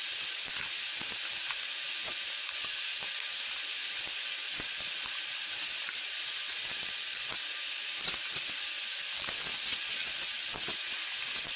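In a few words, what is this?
Lego bricks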